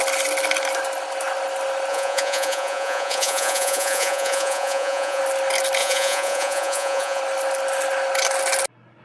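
Screwdriver driving screws into a monitor's power board and chassis: a steady whine with dense scraping and clicking that cuts off abruptly near the end.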